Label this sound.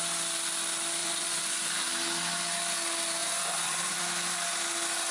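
grain crusher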